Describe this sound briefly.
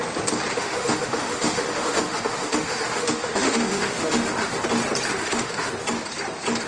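Several small stationary steam engines running together, a steady mechanical clatter of their moving parts with many quick, sharp clicks repeating in a busy rhythm.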